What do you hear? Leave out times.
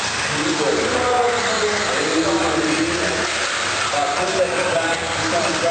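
Electric 1/10-scale 2WD buggies with 17.5-turn brushless motors racing on an indoor dirt track: a steady hissing, whirring haze of motors and tyres. Indistinct talking runs underneath throughout.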